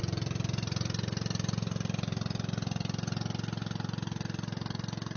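Small outrigger fishing boat's engine idling steadily with a fast, even pulse while the net is hauled.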